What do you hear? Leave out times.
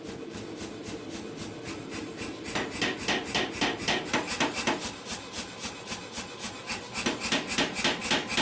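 Power hammer forging a hot block of 4140 steel.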